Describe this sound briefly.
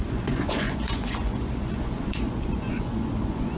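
A few faint, sharp clicks over quiet room tone as a finger presses the side power button of a Dell laptop to switch it on.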